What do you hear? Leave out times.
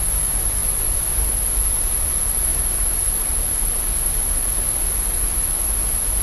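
Steady hiss and low hum of the recording's background noise, with a thin steady high tone, during a pause in the Quran recitation.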